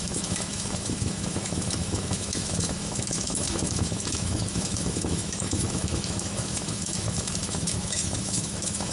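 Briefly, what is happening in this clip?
Fire crackling in a fireplace: a low steady rumble with irregular sharp pops and snaps, a few of them louder.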